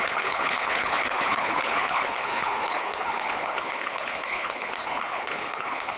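Audience applauding, with one pair of hands clapping close by, sharp and steady at about four claps a second; the applause thins a little near the end.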